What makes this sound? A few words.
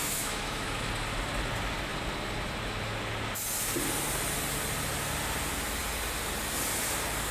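spray gun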